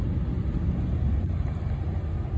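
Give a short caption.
Steady low rumble of a sightseeing cruise boat's engines as it comes alongside the pier.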